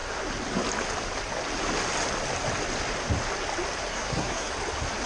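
Fast, shallow stream rushing over rocks. The water noise is steady, with a few short, dull low thumps in the second half.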